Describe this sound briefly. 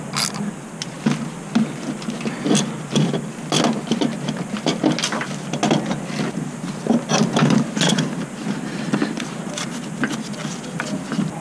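Hand tools clicking and knocking against the metal parts of a 1980 Honda CX500 engine, starting with a quick even run of about six clicks.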